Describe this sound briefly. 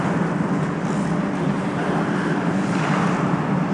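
Steady hum and hiss of an indoor ice rink during hockey play.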